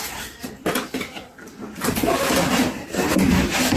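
Cardboard rubbing and scraping as a boxed product is pulled up out of a cardboard shipping carton, with two knocks near the end.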